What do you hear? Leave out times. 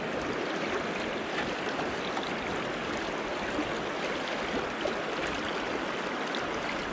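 River water rushing steadily.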